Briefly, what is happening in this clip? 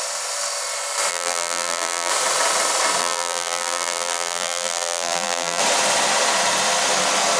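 A dark wooden handle scale ground on a small benchtop belt sander: a steady sanding hiss.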